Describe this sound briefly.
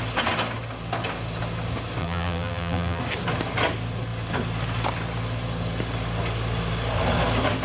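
Sumitomo SH210 hydraulic excavator's diesel engine running steadily under load, with repeated knocks and scrapes as its steel bucket works a large boulder.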